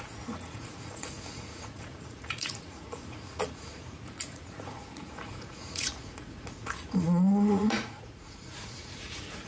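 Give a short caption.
Close-miked eating of spaghetti: chewing, lip-smacking and slurping, with many small wet mouth clicks.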